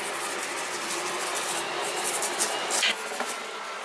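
Kitchen knife cutting through a pineapple's rind at the crown end on a wooden chopping board, a steady scraping cut with small ticks. One sharp knock about three seconds in as the cut goes through.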